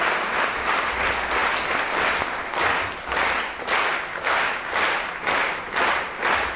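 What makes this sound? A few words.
applause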